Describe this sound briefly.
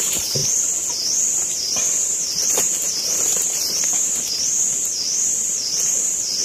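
High-pitched forest insect chorus, a continuous shrill drone that swells and fades in a steady, even pulse.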